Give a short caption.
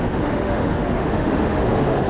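Loud, steady wind noise rushing over the microphone of a bicycle-mounted camera on a fast downhill descent.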